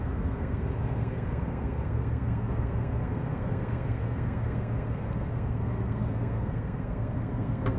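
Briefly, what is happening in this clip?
Diesel engines of a 56 m Coast Guard patrol vessel running as it comes into harbour.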